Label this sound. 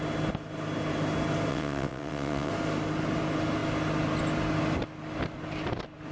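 boat engine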